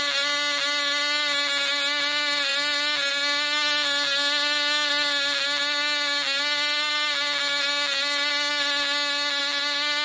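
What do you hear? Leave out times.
Cox Tee Dee .049 two-stroke glow engine running at high speed on a test stand: a loud, steady, high-pitched whine that holds one pitch.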